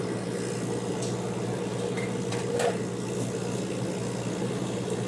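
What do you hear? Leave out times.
Monport Reno Pro 45-watt CO2 laser engraver running with a steady hum.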